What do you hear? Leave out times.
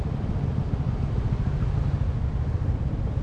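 Wind rumbling over the microphone with a scooter's engine running underneath as it rides.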